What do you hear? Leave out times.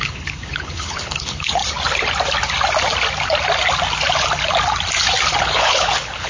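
Shallow stream trickling over a rocky bed, with irregular splashes of feet wading through the water.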